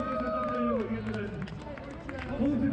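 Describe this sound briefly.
Drawn-out wordless vocal calls.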